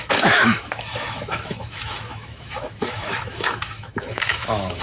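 A person's voice: a sharp, loud outburst at the start and a second one about half a second later, then quieter sounds with brief voice-like calls later on.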